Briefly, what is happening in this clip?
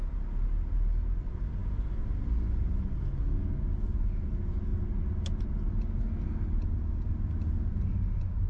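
Steady low rumble of engine and tyres heard inside a moving car's cabin.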